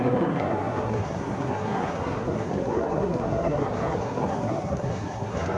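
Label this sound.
wind noise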